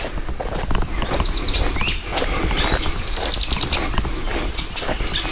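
Steady, high, pulsing insect chorus, with a bird chirping in quick downward notes and footsteps on a trail.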